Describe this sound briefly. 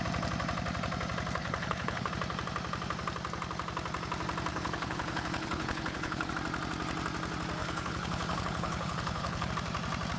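Quick G1000 two-wheel hand tractor's single-cylinder diesel engine chugging steadily as it works the paddy, with fast, even firing pulses throughout.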